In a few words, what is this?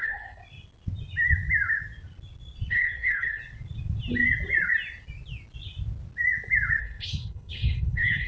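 bird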